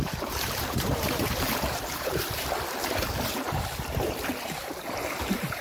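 Water splashing and sloshing as people wade and work hand nets in a shallow, flowing river, over a steady rush of water.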